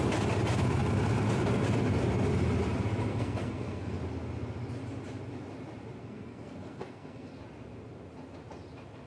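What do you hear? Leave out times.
Hitachi 8FA-36C diesel-electric locomotive and its train passing.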